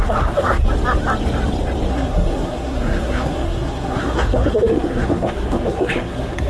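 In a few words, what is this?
duck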